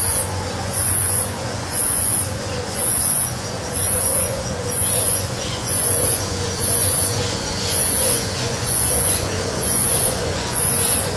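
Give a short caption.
Steady low rumble of distant street traffic.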